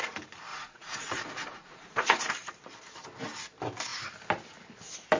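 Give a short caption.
Pages of a hardcover picture book being turned by hand: paper rustling and rubbing, with a few short, sharper rustles as the pages are handled.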